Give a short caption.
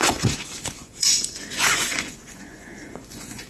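Clear plastic binder pouches and paper banknotes being handled.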